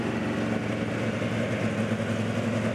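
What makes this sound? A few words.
car engine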